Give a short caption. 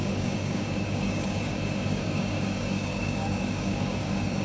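Steady low machine hum.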